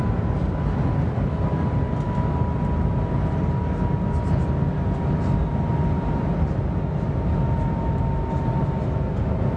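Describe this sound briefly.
Steady cabin noise inside the Shanghai Maglev train travelling at high speed: an even low rumble with a faint whine that drifts slightly lower in pitch.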